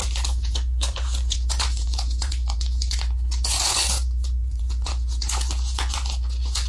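Small plastic packaging crinkling and tearing as tiny collectible minis are handled and unwrapped, in short scattered crackles with a longer rustle about three and a half seconds in.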